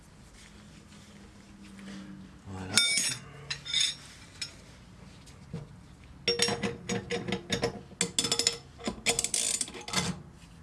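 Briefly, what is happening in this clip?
Ratchet wrench being cranked.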